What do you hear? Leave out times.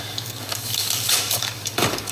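Light crinkling and rustling with a few soft clicks and knocks as raw chicken breast is handled on a cutting board, over a steady low hum.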